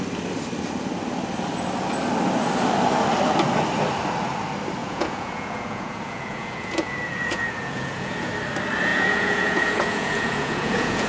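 Steady background traffic noise from passing vehicles. A faint whine slides slowly lower around the middle, and a few light clicks are heard.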